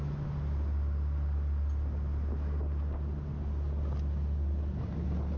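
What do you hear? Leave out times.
Dive boat's engines running under way, a steady low drone, with wind rushing over the microphone and the hiss of churning water from the boat's wake.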